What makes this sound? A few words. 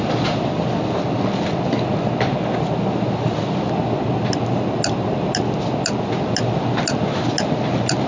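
gas burner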